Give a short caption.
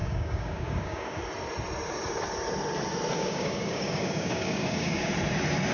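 Small gas-turbine engine of a JTM xXx DragonBall RC model jet running at idle while the model taxis after landing: a steady high whine over a rushing exhaust hiss that grows louder as the jet comes closer.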